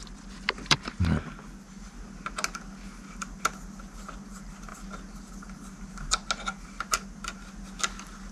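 Scattered light clicks and taps of hands handling and prying at the plastic case of a RadioMaster TX16S transmitter during disassembly, with a soft thump about a second in. A faint steady hum runs underneath.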